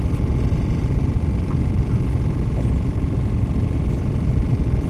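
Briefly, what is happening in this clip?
Steady low rumble with a faint, even hum above it, heard aboard a small fishing boat at sea. No single event stands out.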